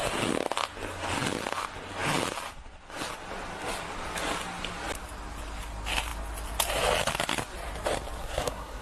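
Ice chunks coated in matcha powder being bitten and chewed close to the microphone: loud, irregular crunching, with a steady low hum underneath.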